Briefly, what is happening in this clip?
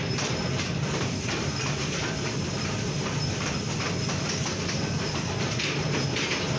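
Mechanical power press with a large flywheel running in a forge shop: a steady machine hum under dense, irregular metal clatter and knocks as hot steel blanks are pressed.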